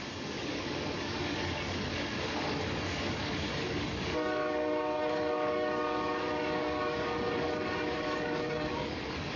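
Loaded grain train of covered hopper cars rolling past, its wheels and rails making a loud, continuous rumble. About four and a half seconds in, a locomotive air horn chord sounds steadily for about five seconds, and a fainter horn tone comes back near the end.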